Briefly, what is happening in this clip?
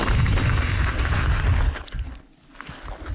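Mountain bike riding down a rocky trail, heard from a chest-mounted camera: wind buffeting and the bike rattling over rocks.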